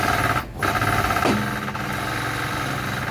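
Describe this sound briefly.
Foot pump driving a hydraulic bushing puller, running steadily with a low hum and held tones.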